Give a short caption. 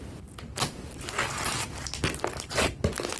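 Hands squishing, kneading and stretching glossy slime mixed with foam beads: irregular sticky pops, crackles and crinkling snaps.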